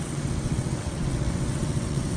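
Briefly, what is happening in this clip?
Stationary diesel engine running steadily at an even idle, a constant low hum with a steady high hiss above it.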